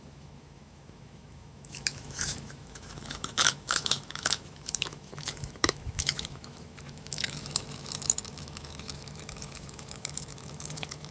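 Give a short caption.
A crunchy snack being bitten and chewed close to the microphone.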